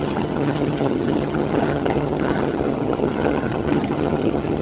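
Wind blowing on the microphone: a low, steady noise, with a few faint clicks.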